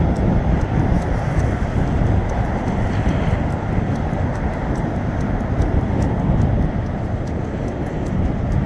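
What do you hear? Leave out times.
Wind buffeting the camera microphone as a loud, steady rush, mixed with road traffic.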